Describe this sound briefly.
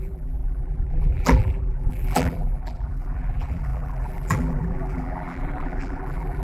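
A lever-handled door being pulled open and let close: four sharp clicks and knocks from the latch and door.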